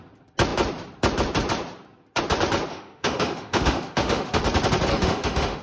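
AR-15 rifle in 5.56 with a binary trigger, firing in rapid strings of shots, about six strings with short gaps, the last and longest near the end. Each string rings out in the echo of an indoor range.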